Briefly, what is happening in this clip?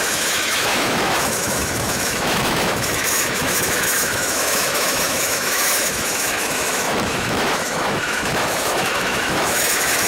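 Hard plastic rear wheels of a drift trike rolling and sliding on asphalt at speed, a loud, steady, rough rushing noise.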